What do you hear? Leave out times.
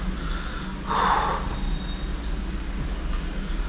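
A person drinking water with breathy gasps between swallows.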